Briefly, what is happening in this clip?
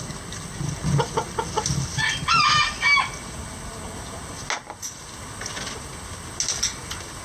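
Several roosters crowing in turn.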